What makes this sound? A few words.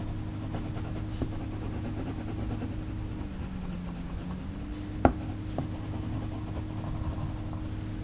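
pencil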